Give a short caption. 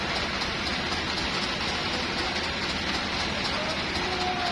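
Band sawmill machinery running with a steady, dense mechanical din throughout.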